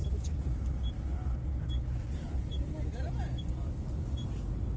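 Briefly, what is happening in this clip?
Low, steady rumble of a city bus's engine and road noise heard from inside the passenger cabin.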